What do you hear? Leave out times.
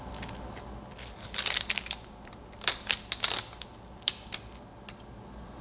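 Knife blade working through and out of a fudgy brownie's thin, crisp top crust.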